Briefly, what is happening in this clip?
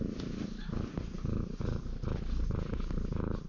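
Ginger Maine Coon cat purring steadily as it is stroked.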